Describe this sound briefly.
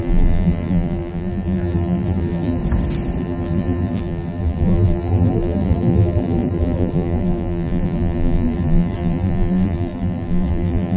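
Cabin noise of an Airbus A321 taxiing: a steady low rumble from the running jet engines and the rolling airframe.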